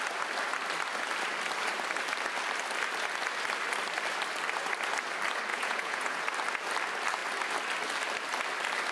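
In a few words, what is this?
applause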